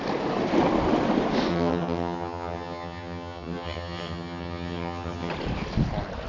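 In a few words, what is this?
waves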